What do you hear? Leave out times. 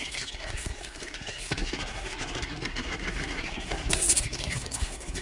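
Experimental noise soundtrack: a dense crackling, hissing texture with scattered clicks and short bursts of hiss over a steady low rumble.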